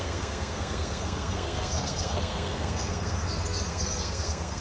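Outdoor background noise: a steady low rumble with faint, high bird chirps about one and a half to three and a half seconds in.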